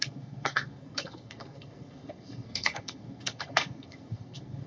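Computer keyboard typing: quiet, irregular keystroke clicks in small clusters separated by short pauses.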